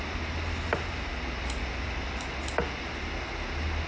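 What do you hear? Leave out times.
Irregular sharp clicks, sometimes in quick pairs, from moves being made in a fast online chess game: computer mouse clicks and the chess site's piece-move sounds.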